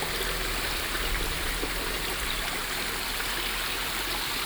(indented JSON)
{
  "title": "石觀音坑, Gongguan Township - Small stream",
  "date": "2017-09-24 16:44:00",
  "description": "Small stream, traffic sound, Binaural recordings, Sony PCM D100+ Soundman OKM II",
  "latitude": "24.54",
  "longitude": "120.87",
  "altitude": "107",
  "timezone": "Asia/Taipei"
}